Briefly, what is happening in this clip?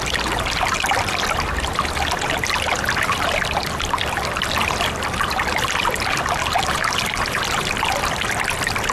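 Water of a small rocky waterfall and stream splashing and trickling over boulders in a steady, unbroken rush.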